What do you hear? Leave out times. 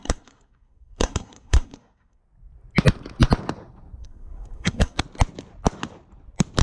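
Revolver shots on a firing line, fired at irregular intervals: far more reports than one six-shot cylinder, so several shooters are firing at once.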